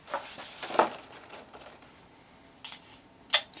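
Cardstock paper being handled and rustled, with a burst of rustling about a second in, then two sharp clicks near the end.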